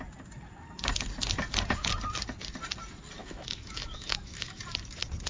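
Knife scraping the scales off a raw milkfish (bangus) on a wooden cutting board: a quick, irregular run of short rasping scrapes that starts about a second in.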